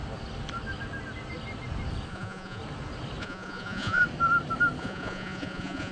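A bird chirping in short runs of quick high notes, loudest in a run of four or five notes about halfway through, over a low outdoor background hum.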